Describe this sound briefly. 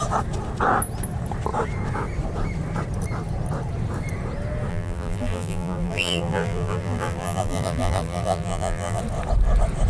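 German shepherd dog panting quietly.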